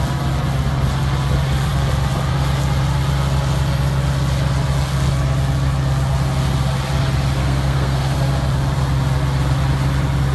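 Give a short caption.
Steady low mechanical hum of running machinery, unchanging throughout, with a hiss above it.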